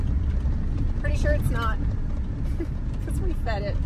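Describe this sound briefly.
Steady low road and engine noise inside a moving vehicle's cab, with a woman's voice talking over it for most of the time.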